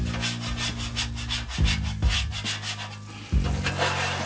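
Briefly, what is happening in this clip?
A handheld scraper scraping grease and burnt food residue across a steel flat-top griddle plate.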